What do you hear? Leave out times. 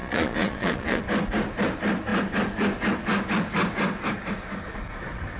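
Midland Railway 4F 0-6-0 steam locomotive approaching under steam.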